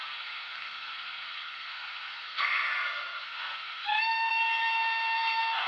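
Steam sounds from the DCC sound decoder of a Broadway Limited Imports HO-scale Pennsylvania Railroad 2-8-0 model, played through its small onboard speaker. A steady hiss runs under everything, with a louder burst of hiss about two and a half seconds in. From about four seconds in comes one long steam-whistle blast, which drops lower just at the end.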